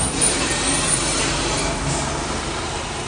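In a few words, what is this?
truck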